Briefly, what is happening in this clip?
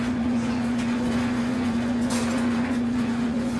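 Steady electric motor hum on one constant low note over an even hiss.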